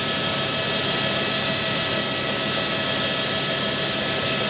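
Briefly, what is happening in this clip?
Helicopter in flight, heard from inside the cabin: a steady high whine with several held tones over a low engine and rotor drone, unchanging throughout.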